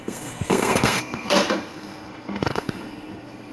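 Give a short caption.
Hollow plastic ride-on car body being handled and turned over on a tiled floor.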